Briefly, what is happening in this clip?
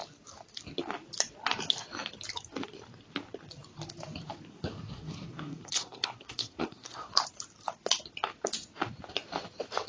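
Close-up chewing of pieces of baked clay pot coated in white paste: dense, irregular sharp crunches as the dry clay breaks between the teeth.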